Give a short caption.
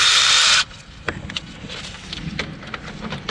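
Milwaukee cordless extended-reach ratchet running as it spins out a brake caliper bolt. It runs in two spells.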